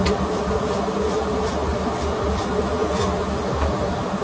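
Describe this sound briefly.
Corded electric hair clippers running with a steady buzz.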